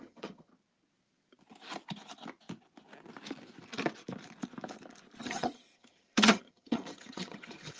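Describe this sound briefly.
A cardboard box being opened and unpacked by hand: cardboard rubbing and scraping, packing material crinkling, and a few sharp knocks.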